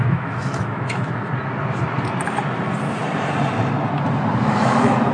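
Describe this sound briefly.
Steady low outdoor rumble, with a few short clicks and taps from hands working a rubber hose in the engine bay to thread in a spark plug.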